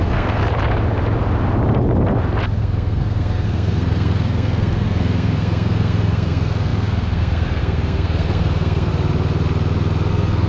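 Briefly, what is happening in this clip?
Honda Rebel 500's 471 cc parallel-twin engine running steadily at cruising speed.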